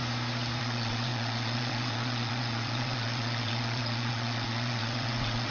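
Steady low electrical hum with an even hiss over it: background noise from a running appliance, with no sound from the foam rolling.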